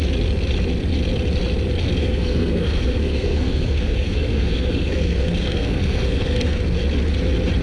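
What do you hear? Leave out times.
Steady deep rumble of wind on the microphone while cycling.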